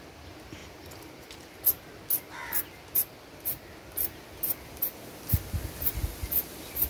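Small hand-pump spray bottle spritzing liquid onto a plant: a quick run of about a dozen short hissing sprays, roughly two a second, with a few low bumps near the end.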